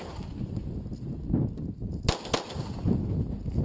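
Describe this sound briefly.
CZ 75 SP-01 Shadow pistol fired in quick pairs and short strings with pauses between, each shot sharp and loud. Steel targets clang and ring when hit.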